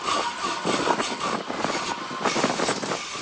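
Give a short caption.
Wood lathe spinning a vase blank while a hand-held turning tool cuts it on the tool rest: a continuous scraping rasp of steel on wood with dense small ticks.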